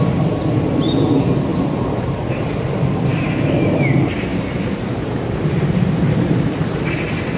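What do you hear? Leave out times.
Outdoor ambience: scattered short, high chirps of small birds over a steady low background noise.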